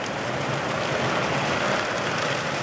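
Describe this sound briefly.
Fountain jets falling into the water of the basin, a steady rushing splash.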